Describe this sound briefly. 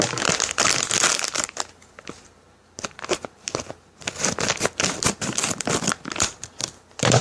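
Plastic blind-bag wrapper crinkling and tearing as it is pulled open by hand.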